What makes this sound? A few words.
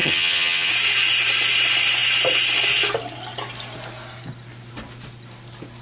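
water tap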